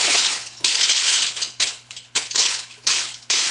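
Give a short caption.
Heavy Wesco leather boots stomping and grinding on the smashed remains of a 1980s word processor: plastic casing, keyboard keys and metal parts cracking, crunching and clattering.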